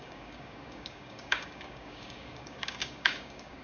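A few scattered clicks of a computer keyboard and mouse during work in AutoCAD, the loudest about one and a half seconds in and just after three seconds, with a quick cluster of clicks just before it.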